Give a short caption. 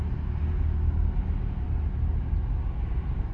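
Steady low rumble of marine engines over the water, mixed with wind buffeting the microphone.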